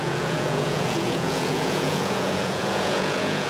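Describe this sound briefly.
A field of 358 Modified dirt-track race cars running at speed, their 358-cubic-inch V8 engines loud and continuous.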